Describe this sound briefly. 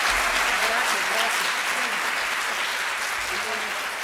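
Audience applause after a sung piece, a dense, even clapping that slowly and steadily fades away.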